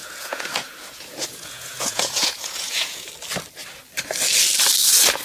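Plastic blister pack of a die-cast toy car crinkling and tearing as it is pulled off its cardboard backing card, with scattered clicks and crackles and a louder stretch of tearing about four seconds in that lasts about a second.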